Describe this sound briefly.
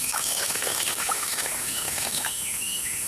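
Shallow stream trickling steadily over stones.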